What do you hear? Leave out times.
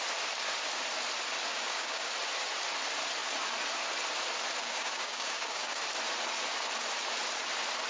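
Soft, steady rainfall: an even hiss of rain with a fine patter of individual drops, unchanging throughout.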